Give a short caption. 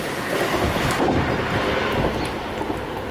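South Western Railway Siemens Desiro electric multiple unit passing at speed, its wheel rumble fading away as the tail end goes by.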